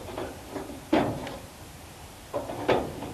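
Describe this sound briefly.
A caulking gun being squeezed over and over while sealing a stovepipe's storm collar.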